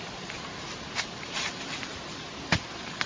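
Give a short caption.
Scraping and rustling in dry leaf litter and soil as a wooden stick works the ground.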